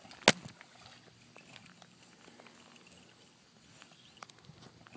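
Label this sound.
knocks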